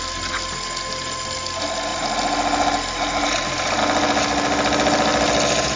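Wood lathe running with a hand-held chisel cutting into a small spinning wooden top, shaping its point where it will be parted off. The cutting rasps in two spells, from about two seconds in and again from about three seconds to near the end, over the lathe's steady motor hum.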